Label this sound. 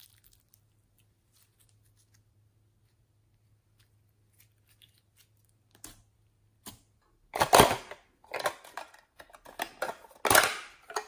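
slime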